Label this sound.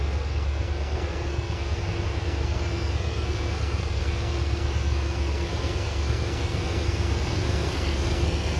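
freight train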